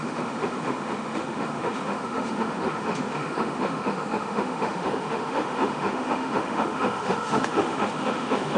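GWR 5101-class 'Large Prairie' 2-6-2 tank locomotive approaching under steam, its exhaust chuffing in a regular beat of about two to three a second that grows louder as it nears.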